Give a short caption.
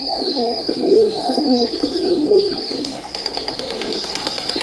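A flock of domestic pigeons cooing continuously while feeding.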